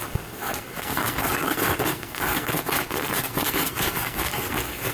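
Scissors cutting open a mailer envelope, with irregular snips and the crinkle of the envelope being handled.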